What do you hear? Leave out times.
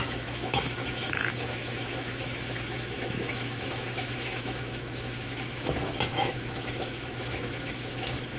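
A fork stirring and fluffing cooked rice and peas in a metal pot, with sharp clicks where it knocks the pot.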